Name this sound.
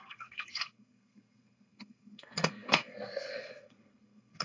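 paint brush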